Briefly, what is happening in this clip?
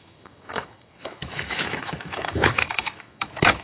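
Scattered small clicks and taps of hard plastic: a robot dog toy's battery cover and a small screwdriver being handled and set down on a wooden table, and the battery being fitted into the dog's plastic compartment.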